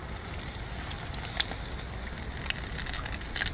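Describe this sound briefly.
Battered mantis shrimp deep-frying in hot oil.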